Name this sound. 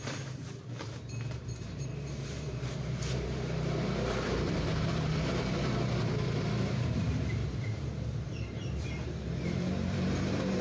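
vehicle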